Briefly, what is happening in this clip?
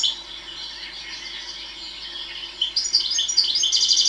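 European goldfinch singing.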